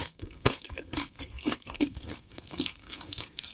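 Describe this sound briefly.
Close-miked chewing and crunching of fried dumplings and jjajang noodles, a steady run of crisp crunches and wet chewing.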